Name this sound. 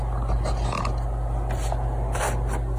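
handling noise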